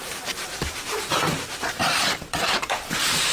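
Utensils knocking and scraping during food preparation: a few sharp knocks, with rasping scrapes about one and two seconds in.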